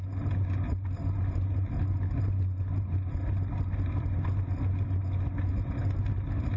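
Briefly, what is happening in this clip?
Steady low rumble of a bicycle rolling over pavement, picked up through the seat-post-mounted GoPro Hero 2 in its housing, with ride vibration.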